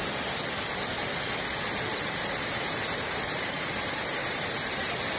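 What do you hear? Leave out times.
Rocky mountain river rushing over stones in shallow white-water rapids: a steady, unbroken rush of water.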